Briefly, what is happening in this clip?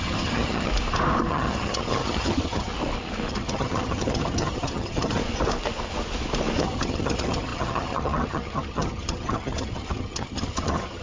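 Electric mountain bike being ridden over rough trail, heard from a chest-mounted action camera: wind rumble on the microphone, tyres on stones, and constant clicks and rattles from the bike.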